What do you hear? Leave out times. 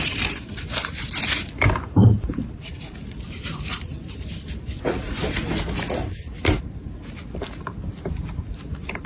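A knife cutting through thin slices of cured meat on a cutting board.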